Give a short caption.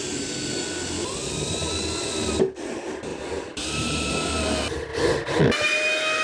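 Power drill driving screws into a pine shelf in two runs.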